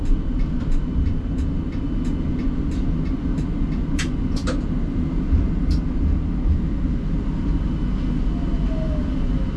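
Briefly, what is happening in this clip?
Siemens Combino tram running on street track: a steady rumble of wheels on rails with scattered clicks and knocks.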